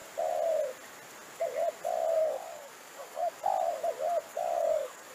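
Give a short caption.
Spotted dove (terkukur) cooing.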